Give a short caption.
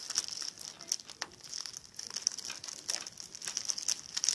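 Plastic shrink-wrap crinkling and crackling as it is pulled off a DVD case, in irregular clusters of small crackles.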